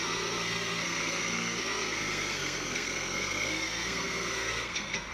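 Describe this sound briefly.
New Holland 3630 tractor's three-cylinder diesel engine running steadily while it powers the front loader lifting a grab-bucket of cotton.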